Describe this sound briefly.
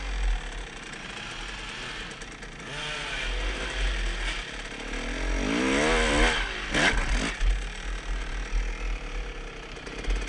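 Motocross bike engine revving up and easing off again and again as the bike is ridden along a trail, with a few sharp knocks and wind rumbling on the microphone.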